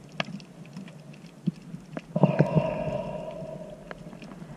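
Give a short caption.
Underwater ambience: a constant crackle of fine clicks, typical of snapping shrimp on a rocky reef.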